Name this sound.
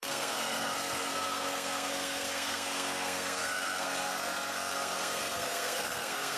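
jigsaw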